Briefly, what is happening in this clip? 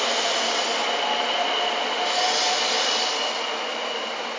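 A JR West 700 series Shinkansen pulling out of the station and accelerating away. Its running noise builds steadily.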